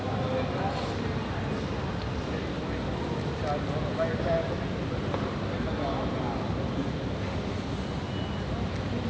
Station Hollands Spoor, Den Haag, Nederland - Station Hollands Spoor
Binaural recording made on a platform at Train station Hollands Spoor, The Hague.
The Hague, The Netherlands